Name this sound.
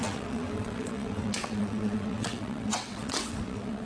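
machine hum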